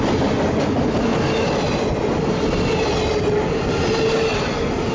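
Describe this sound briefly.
The locomotives of a CN intermodal train, a GE ES44AC leading a GE ET44AC, sound their horn over the low rumble of their diesel engines. There is a long blast, a pause.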